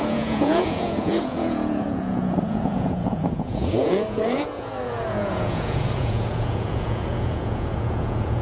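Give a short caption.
Sports car engines revving and accelerating past one after another, the pitch climbing and dropping back with each gear change.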